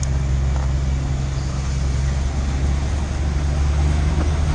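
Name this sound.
train horn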